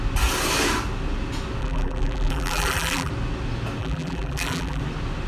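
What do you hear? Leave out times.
Toshiba multifunction copier starting up after being switched back on.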